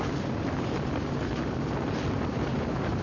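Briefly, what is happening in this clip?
Wind buffeting a microphone held out of the window of a fast-moving passenger train, over the steady rumble of the coach running on the rails.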